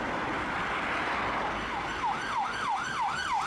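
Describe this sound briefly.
Sirens of a fire-service Mini Cooper response car and a following ambulance car working through traffic.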